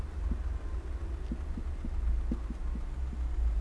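A steady low hum with a few faint, soft ticks scattered through it.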